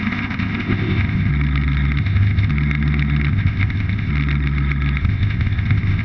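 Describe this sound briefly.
BBV2+2 hovercraft's engine and fan running loud and steady.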